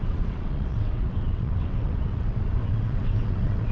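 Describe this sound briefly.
Outdoor city ambience: a steady rumble of traffic.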